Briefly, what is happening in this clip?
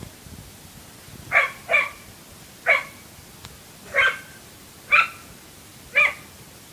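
Dog barking at a goose.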